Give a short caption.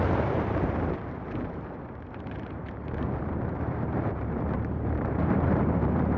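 Car engine driven hard through a cone course.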